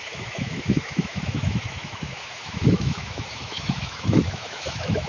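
Shallow stream running over rocks, a steady watery hiss, with irregular low thumps throughout.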